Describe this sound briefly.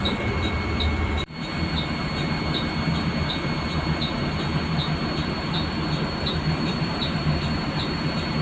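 Mercedes-Benz OF 1623 bus's front-mounted diesel engine idling, heard from the front seat inside the cabin.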